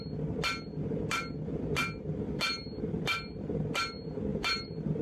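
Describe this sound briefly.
Blacksmith's hammer striking hot steel on an anvil while forging a pipe tomahawk head.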